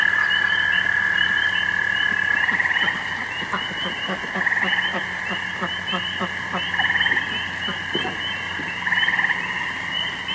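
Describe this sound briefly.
A chorus of frogs calling at night.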